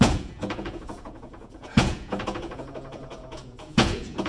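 Straight punches (tsuki) landing on a padded wooden makiwara striking board: three hard thuds about two seconds apart, each followed by a brief ring of the board.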